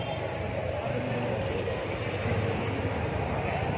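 Steady street-market background noise: a low rumble of traffic with faint voices of people around.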